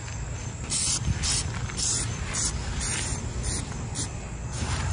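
Aerosol spray-paint can hissing in about seven short bursts over three seconds as paint is misted onto a wheel rim.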